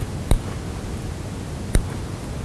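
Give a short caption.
Small fly-tying scissors snipping.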